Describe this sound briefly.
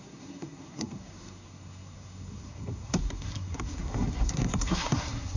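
Clicks and knocks of gear being handled in a kayak over a low steady rumble.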